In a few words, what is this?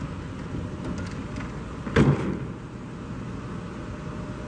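truck engine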